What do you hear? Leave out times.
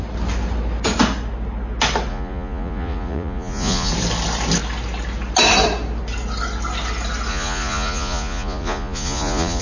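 Kitchen water sounds: water running and being poured from a filter pitcher into a cooking pot, with several sharp knocks of pot and utensils, two of them loud.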